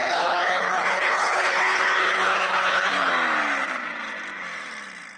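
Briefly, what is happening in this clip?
Stripped-down front-wheel-drive car doing a burnout. Its engine is held at steady high revs while the tires spin and squeal.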